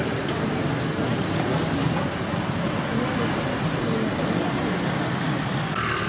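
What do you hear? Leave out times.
Steady vehicle noise, a continuous rumble with no clear speech.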